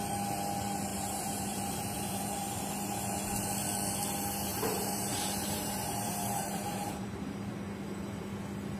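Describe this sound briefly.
Robotic fiber laser welding a stainless steel workpiece turning in a rotary fixture.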